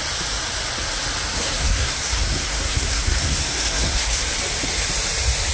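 Steady, fairly faint hiss of a gas grill with a pan of savoy cabbage rolls simmering in their juices, with light scattered crackles.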